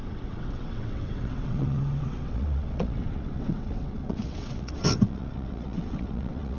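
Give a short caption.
Car engine and road noise at low speed, heard from inside the cabin as a steady low rumble.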